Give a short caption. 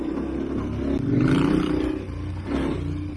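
KTM 1290 Super Adventure R's V-twin engine pulling along a dirt trail, its pitch rising and falling over and over as the throttle is opened and rolled off.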